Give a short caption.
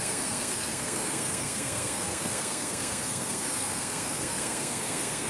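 Flooded mountain stream in spate after heavy rain, muddy water rushing down a hillside channel and across the road: a loud, steady wash of water noise.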